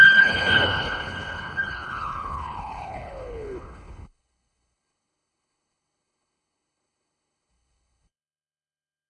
Emergency Ambulance Pass
An ambulance siren passing from left to right.
Ambulance, Alarm, Siren, Emergency